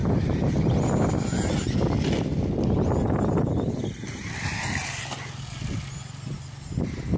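Wind buffeting the microphone in gusty, irregular rumbles that ease about four seconds in.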